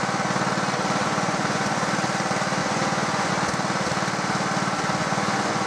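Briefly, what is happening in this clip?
Small air-cooled single-cylinder engine of a 1968 Stothert and Pitt W28 Mk 1 roller running steadily at speed.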